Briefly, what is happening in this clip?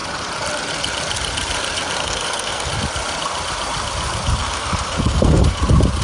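Live-steam gauge 1 Aster Union Pacific FEF 4-8-4 locomotive running fast with a freight train, valve gear notched up for a short cutoff.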